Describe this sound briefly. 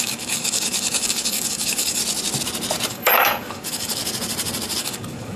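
Short, irregular scratching strokes of a small metal tool scraping caked grime off a brace drill's bearing race cap.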